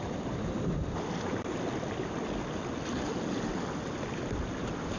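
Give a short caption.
River rapid: whitewater rushing and churning around a kayak, a steady loud wash of water.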